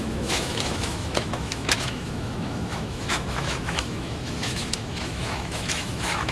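Sheet paper crinkling and rustling in many quick, irregular crackles as a schoolbook is covered with paper.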